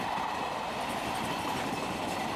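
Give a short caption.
Container freight wagons rolling past at speed, their wheels clattering rhythmically over the rail joints, with a faint steady ringing tone from the wheels.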